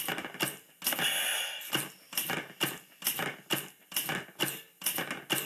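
Brunswick HLR 50-90 oxygen-driven heart-lung resuscitator running: its chest-compression piston cycles with a click and a hiss of gas a little under once a second. A longer hiss of air comes about a second in. The machine is set to give five compressions for one breath.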